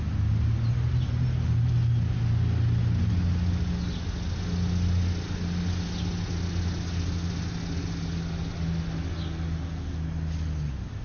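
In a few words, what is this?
car engine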